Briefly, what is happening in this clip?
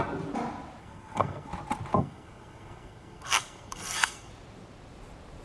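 Scattered knocks, clicks and rubs of fishing gear being handled in a small boat.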